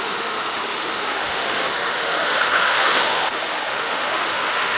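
Hornby LMS Patriot Class model locomotive, an almost 50-year-old model with its original motor, running along the track with its coaches, a noisy steady whirring rattle. It grows louder around three seconds in and then drops back a little.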